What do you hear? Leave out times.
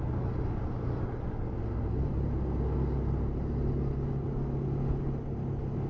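1996 Kawasaki ZX-11's inline-four engine running at a steady highway cruise, with wind rush over the microphone.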